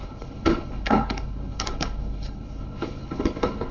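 Stand mixer being handled after kneading: its head is raised off the steel bowl, giving a series of clicks and metal clunks, the two loudest about a second in.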